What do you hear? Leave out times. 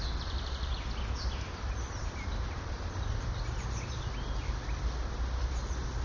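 Outdoor ambience.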